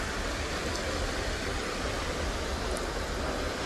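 A steady rushing noise with an irregular low rumble, typical of wind buffeting the microphone.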